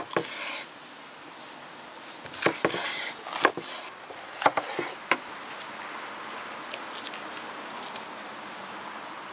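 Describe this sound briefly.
Kitchen knife cutting bell peppers on a wooden chopping board.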